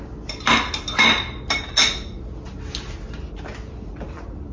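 A plate and fork set down and dishes handled on a kitchen counter: four sharp clinks with a short ring, about 0.4 to 1.5 seconds in, the second one the loudest.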